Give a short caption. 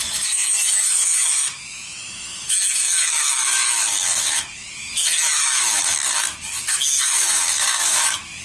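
Dremel rotary tool with a small cut-off wheel cutting a plastic panel, run at low revs so it cuts rather than melts the plastic. It runs in spells broken by short pauses, its whine rising and falling in pitch.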